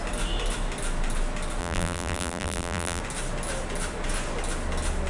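Hand trigger spray bottle pumped again and again in quick succession, each pull a short hiss of mist, about two or three a second, wetting freshly sown seed-starting soil.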